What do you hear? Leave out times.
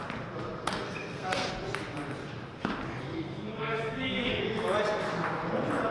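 Table tennis play: the celluloid ball clicking off rubber paddles and bouncing on the table in repeated rallies and serves, with voices talking throughout.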